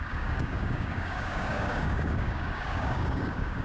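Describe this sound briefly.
Wind and road noise rushing over a bike-mounted action camera's microphone while riding a road bike at speed, heaviest in the low end.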